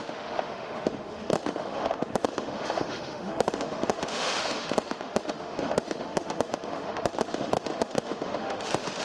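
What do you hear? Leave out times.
Sweetlake Climax fireworks cake firing a long, unbroken run of shots: many sharp bangs in quick succession, mixed with crackling breaks.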